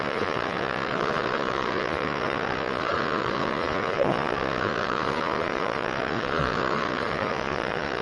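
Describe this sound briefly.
Steady rushing of water, an even hiss.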